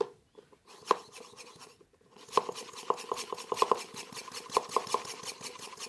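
Hand-held plunger vacuum pump worked fast on the valve of a plastic airtight food container, pumping air out of it. A rapid run of plastic clicks and knocks over a steady tone, with the strokes coming quicker and louder from about two seconds in.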